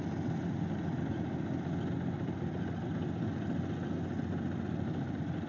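Rice combine harvester running steadily as it cuts and threshes standing rice, its engine and machinery making an even, unchanging noise.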